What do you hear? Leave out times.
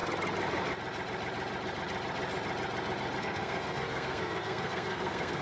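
Tractor engine idling steadily.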